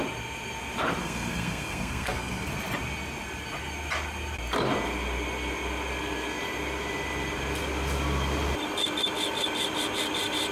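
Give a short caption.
Yamazaki metal lathe running steadily.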